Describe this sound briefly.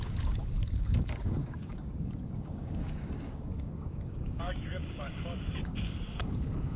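Wind on the microphone and water lapping against the hull of a small skiff at sea, with scattered light clicks and knocks.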